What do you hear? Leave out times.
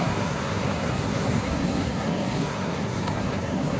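Ocean surf: waves breaking and foamy water washing in over a rocky shore, a steady rushing noise with no pauses.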